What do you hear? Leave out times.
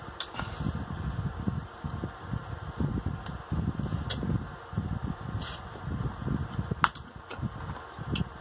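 Boiled king crab leg shells cracking and snapping by hand, many sharp cracks scattered throughout, with chewing and lip-smacking between them.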